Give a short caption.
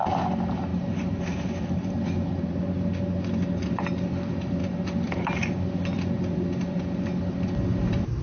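Kitchen prep handling sounds: scattered light knocks and clinks of dishes and utensils being picked up and set down.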